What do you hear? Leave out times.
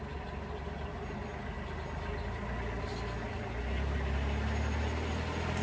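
Kioti compact tractor's diesel engine running as its front loader pushes a pile of sawdust, getting louder as the tractor comes close.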